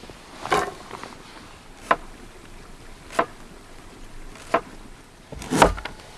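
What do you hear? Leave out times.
Cleaver chopping vegetables on a wooden cutting board.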